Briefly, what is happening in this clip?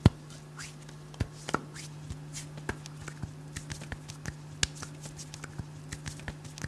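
Hands slapping and clapping in an elaborate handshake routine between two fighters.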